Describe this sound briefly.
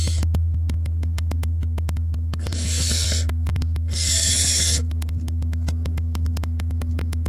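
Barn owl nestling's hissing begging calls.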